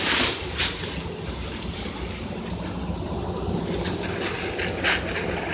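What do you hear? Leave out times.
Leafy cut branches and brush rustling as they are grabbed, dragged and piled.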